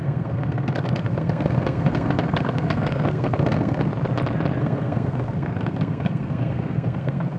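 Falcon 9 first stage's nine Merlin 1D engines in flight, throttled down for max Q: a steady rocket rumble laced with dense crackling.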